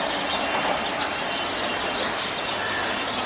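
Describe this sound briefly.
Steady outdoor background noise with small birds chirping now and then.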